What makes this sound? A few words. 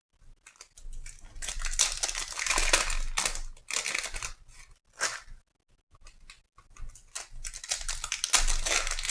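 foil wrapper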